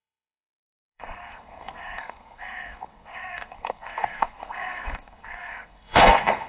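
A crow cawing about seven times, roughly two harsh calls a second, starting about a second in, then a single loud shotgun shot about five and a half seconds in.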